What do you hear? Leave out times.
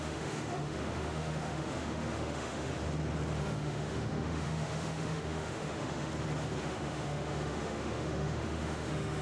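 Long-tail boat's engine running steadily at cruising speed, a loud continuous drone, mixed with the rush of water and wind.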